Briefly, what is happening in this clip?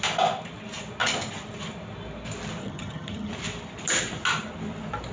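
Irregular clicks and knocks as hands take the clear plastic terminal cover off a single-phase prepaid electricity meter and work a wire at its terminals. A few sharp knocks stand out.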